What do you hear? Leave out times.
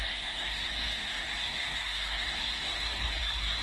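Steady rush of airflow past a Fox glider's canopy and cockpit under aerotow, a continuous hiss over a heavy low wind rumble.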